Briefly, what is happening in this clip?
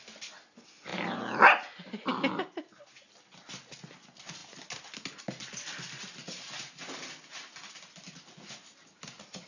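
A puppy barking in play.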